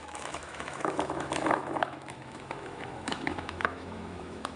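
Crinkling of a thin plastic snack packet being snipped open with scissors, with scattered light taps and rattles as puffed cheese balls are tipped out into a plastic jar.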